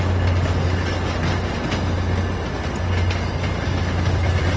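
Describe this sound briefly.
Passenger train moving slowly through the station: a steady, loud low diesel drone with rolling wheel noise.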